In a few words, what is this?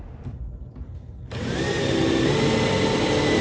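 drill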